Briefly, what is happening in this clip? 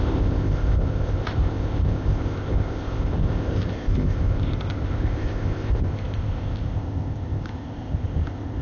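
Road traffic going by.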